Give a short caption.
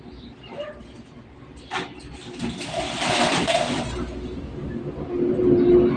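Chain-link cage mesh knocking and rattling as a monkey clambers on it and drops to the ground.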